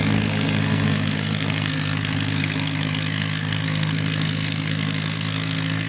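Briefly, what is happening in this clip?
Farmall M farm tractor engine running steadily under load as it pulls a weight-transfer sled, a constant low drone with no revving.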